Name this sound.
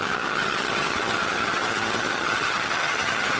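motorcycle engine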